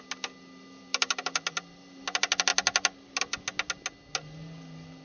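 A small hammer tapping a carved wooden trim strip onto a cabinet frame: quick runs of light, sharp taps in three bursts, the middle one fastest. The last taps are slower and spaced out.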